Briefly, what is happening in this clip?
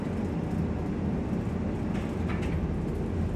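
1947 St. Louis Car Co. PCC streetcar running along the track, heard from inside the car as a steady low rumble of wheels and running gear.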